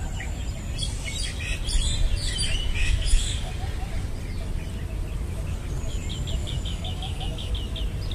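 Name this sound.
bird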